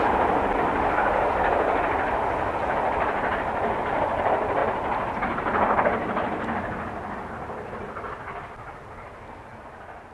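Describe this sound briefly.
Steam-hauled train running away into the distance: GWR Castle class 4-6-0 No. 5043, a four-cylinder locomotive, working hard on a climb, with its coaches rumbling over the viaduct.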